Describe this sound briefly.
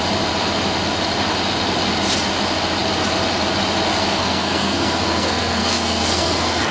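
Large hydraulic demolition excavators working, their diesel engines running steadily under load.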